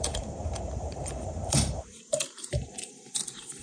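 Plastic LEGO Technic axle parts clicking and rattling as the assembly is handled, with one sharp, much louder click a little before halfway.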